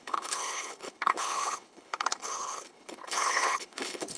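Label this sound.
electric screwdriver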